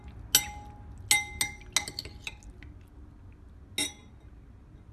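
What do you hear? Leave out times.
A kitchen utensil clinking repeatedly against a bowl, in quick irregular strikes that each ring briefly, as when mixing in a bowl.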